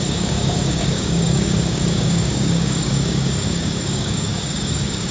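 Steady background noise: a low, even drone under a hiss, with a thin high tone held throughout.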